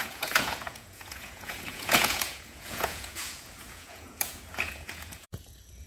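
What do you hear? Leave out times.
Footsteps crunching and rustling over fallen nipa palm fronds on mud, several uneven steps.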